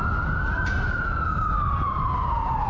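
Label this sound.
siren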